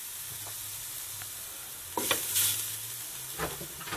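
Minced garlic sizzling in hot olive oil in a pan, being stirred, with a few sharp utensil strokes against the pan about two seconds in and twice near the end.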